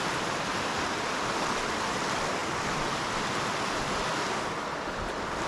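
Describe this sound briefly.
Steady rush of the South Platte River's fast current, running a little high.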